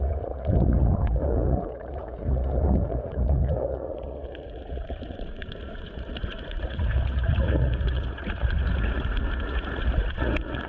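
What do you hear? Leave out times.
Water gurgling and sloshing around a camera held underwater while snorkeling.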